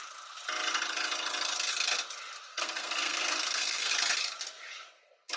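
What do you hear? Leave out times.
Carbide chisel with a 12 mm round cutter, rolled over, scraping and cutting into a silver birch bowl blank spinning on a wood lathe at about 1500 rpm.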